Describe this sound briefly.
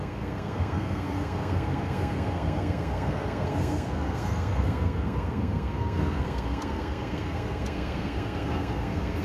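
Cabin noise of an MTR M-Train running at speed through a tunnel. Wheels rumble steadily on the rails, and a faint steady whine from the drive sits above the rumble.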